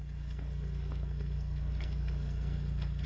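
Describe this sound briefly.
A high-pressure drain jetter's engine running with a steady low hum, while metal hose fittings click and knock as the jetting nozzle is swapped for a root cutter.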